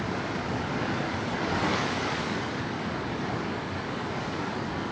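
Sea surf rushing as waves spill over a seawall and flood the ground behind it, with wind buffeting the microphone. The rush swells about two seconds in.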